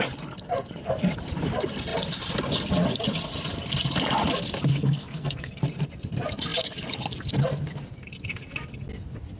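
Water poured from a plastic bottle into a car radiator's filler neck, with irregular splashes and gurgles that fade near the end as the radiator fills up.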